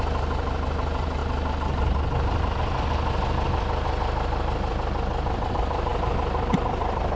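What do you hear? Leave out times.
An engine idling steadily.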